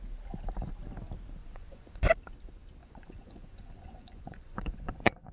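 Muffled underwater sound picked up by a camera held below the surface: a steady low rumble of moving water with scattered small clicks, and two sharp knocks, about two seconds in and again near the end.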